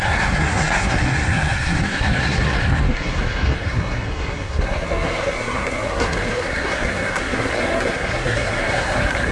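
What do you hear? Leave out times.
Electric skateboard motors whining as the Eovan GTS Carbon Pro rides a dirt trail.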